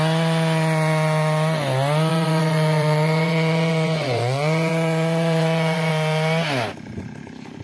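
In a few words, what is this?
chainsaw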